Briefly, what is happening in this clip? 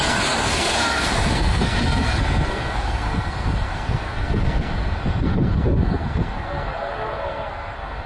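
Diesel-hauled passenger train passing close by: the locomotive comes up.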